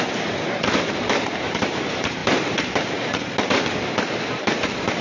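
Fireworks going off overhead: a continuous crackle of bursting stars, broken by sharp bangs at irregular intervals, a few a second.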